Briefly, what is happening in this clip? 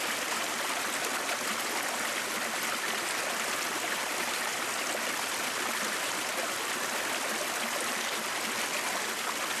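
A stream flowing steadily: an even, unbroken rush of water with little low rumble and no pauses or changes.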